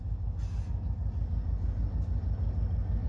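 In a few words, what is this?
diesel locomotive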